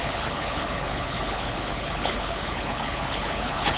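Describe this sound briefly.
Wind on the microphone and calm sea water lapping against rocks: a steady noise with a faint constant hum under it.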